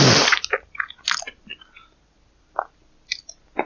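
Mouth sounds from a person with a mouthful of marshmallows: a breathy rush of air at the start, then scattered small wet clicks and smacks of chewing.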